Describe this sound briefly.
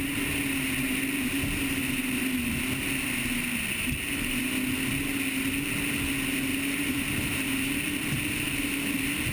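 Mercury engines of a Motion Powerboats 43GT catamaran running at cruising speed.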